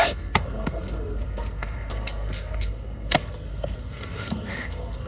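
A large fish-cutting knife scraping in two short rasps, then several sharp single knocks of the blade against a wooden chopping log, the loudest about three seconds in.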